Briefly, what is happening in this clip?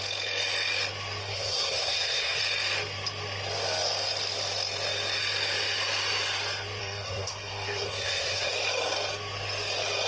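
Wood lathe motor humming steadily while a cutting tool shaves a spinning wooden spindle, the cutting noise coming and going in passes.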